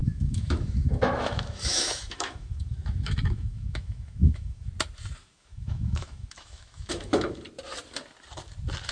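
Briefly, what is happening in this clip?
Water glugging and gurgling as it is poured from a large blue plastic water jug with a spout into a smaller plastic jug, coming in uneven spurts with short pauses.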